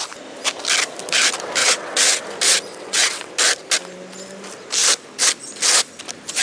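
Plastic leaf rake scraping debris along a concrete gutter in quick repeated strokes, about two a second, with a brief pause about halfway through.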